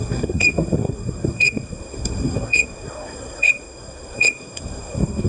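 Five short, sharp whistle pips about a second apart: a handler's recall whistle calling a free-flying white-breasted woodswallow back to the hand. Low wind rumble on the microphone runs under the pips, loudest in the first half.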